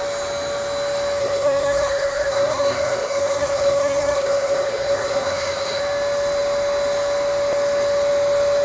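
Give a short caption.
Paint spray gun spraying, over the steady high-pitched hum of the motor driving its air supply; the spray hiss swells a few times.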